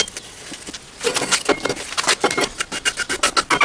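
Small metallic clicks and rattles from the steel rollers and gears of a homemade ring roller as it is handled: one sharp click at the start, then a dense run of light knocks from about a second in, loudest near the end.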